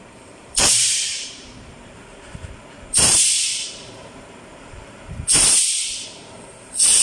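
Compressed air blasting out of a homemade PCP air-gun valve on a pumped-up air tank, as the spring-loaded valve is knocked open: three short blasts about two and a half seconds apart, each starting sharply and trailing off within a second, then a longer hiss of escaping air from about six and a half seconds in that slowly fades.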